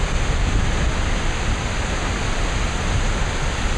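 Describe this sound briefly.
Skógafoss, a large waterfall, heard close up: a loud, steady rush of falling water with a deep low end.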